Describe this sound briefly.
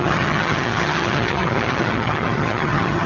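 Powered paraglider's rear-mounted engine and propeller running steadily in flight, with its pitch drifting a little.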